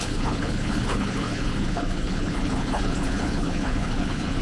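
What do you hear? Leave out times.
Commercial kitchen noise: a steady hum from the deep fryer and exhaust hood.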